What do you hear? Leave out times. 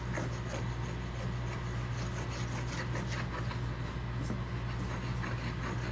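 Hand laminating roller rolling over peel ply on wet carbon fiber, a scratchy rubbing with many small ticks, pressing the weave tight and drawing excess resin up through the peel ply. A steady low hum runs underneath.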